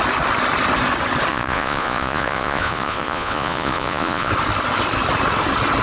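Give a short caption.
Yamaha Lander 250 motorcycle being ridden at steady speed: its single-cylinder engine running under a constant rush of wind and road noise on the helmet-mounted microphone.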